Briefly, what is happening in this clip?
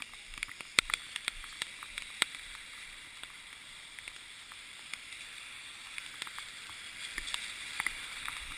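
Raindrops tapping irregularly on the camera body and microphone, many sharp ticks over a steady hiss.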